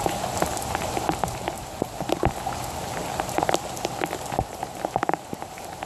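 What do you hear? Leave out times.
Heavy rain falling steadily, with irregular sharp taps of drops striking close by.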